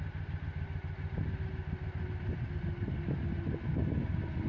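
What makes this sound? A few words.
train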